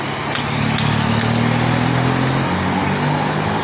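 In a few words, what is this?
car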